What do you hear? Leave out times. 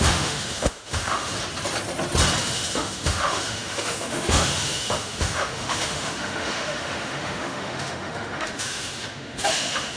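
Pneumatic wire-mesh welding machine cycling.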